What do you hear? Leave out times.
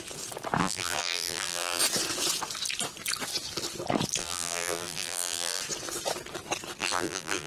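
Close-miked eating: bites into and chewing of a sesame-seed-crusted, biscuit-topped bun with a soft yellow filling, with irregular crisp crunches all the way through.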